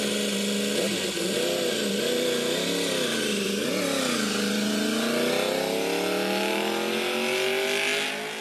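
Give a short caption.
Yamaha YZR-M1 MotoGP bike's 800 cc inline-four racing engine held at steady high revs.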